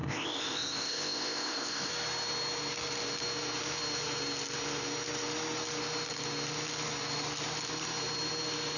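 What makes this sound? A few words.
vacuum cleaner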